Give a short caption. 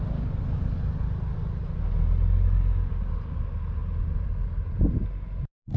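Road traffic.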